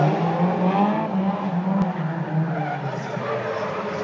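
Competition car's engine revving hard, its pitch rising and falling, with tyres squealing as it slides through a gymkhana cone course. A sharp click about two seconds in.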